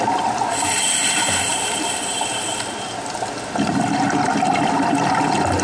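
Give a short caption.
Scuba diver breathing underwater through a regulator.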